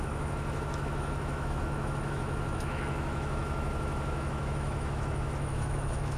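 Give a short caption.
Semi truck's diesel engine heard from the cab while driving, its droning engine brake cutting in and out in several spells as the truck slows.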